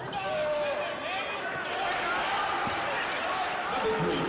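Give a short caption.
Live game sound in a large gym: a basketball dribbling on the hardwood court, sneakers squeaking, and crowd voices and shouts.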